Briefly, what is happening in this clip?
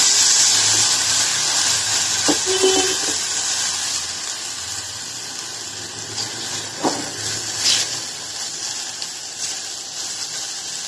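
Grated-carrot halwa sizzling in a nonstick frying pan while a spatula stirs and scrapes through it, with scattered clicks of the spatula against the pan. The halwa is thickening into a stiff mass that is getting hard to stir.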